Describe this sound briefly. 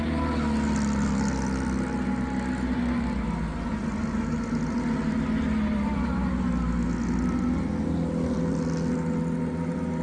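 Porsche 911 GT3 Cup race cars rolling past one after another at low speed, their naturally aspirated flat-six engines running loud and steady with small rises and dips in pitch.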